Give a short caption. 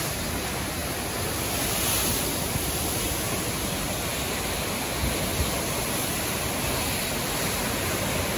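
Ocean surf breaking and churning against coastal rocks: a steady wash of waves and foam.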